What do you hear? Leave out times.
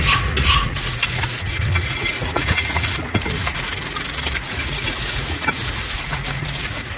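Hand wire brush scrubbing rust and dirt off a Mitsubishi Lancer's front brake caliper bracket.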